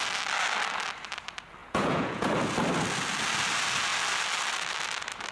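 Jorge Silver Coco to Red multi-shot firework cake firing: crackling from one burst dies away, then a new shell bursts about two seconds in and its silver palm stars crackle densely for several seconds, fading near the end.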